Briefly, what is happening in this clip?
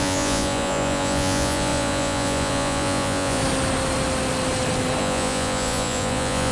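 Propeller and motor of a C1 Chaser FPV plane in flight, heard from its onboard camera: a steady droning hum with a thin high whine over a constant rush of wind.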